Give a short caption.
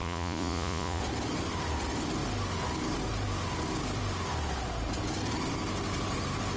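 Dnepr MT16 sidecar motorcycle's air-cooled 650 cc boxer-twin engine running after a cold start and being blipped on the throttle: the revs rise and fall several times.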